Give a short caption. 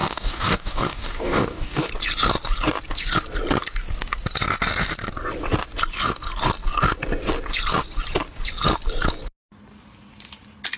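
Hard ice being bitten and crunched close to the microphone, a loud, dense run of cracks and crunches.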